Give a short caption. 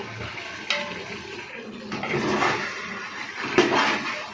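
A flat metal spatula scraping and clanking against the sides of a large metal pot as chicken masala is stirred, with a few sharp knocks.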